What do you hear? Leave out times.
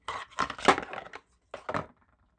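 Packaging of a set of fineliner pens being opened by hand: tearing and crinkling of the card and plastic wrapping, with sharp clicks as the plastic pens are handled and pulled from their tray.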